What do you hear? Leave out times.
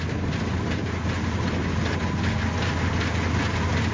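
1983 New Holland combine harvester with a Fiat diesel engine running under load while cutting and threshing wheat.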